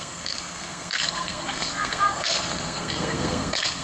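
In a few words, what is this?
hand clapping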